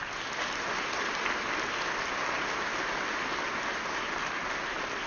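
Audience applauding, building quickly at the start and then holding steady.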